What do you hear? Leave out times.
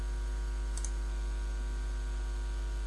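Steady electrical mains hum from the recording setup.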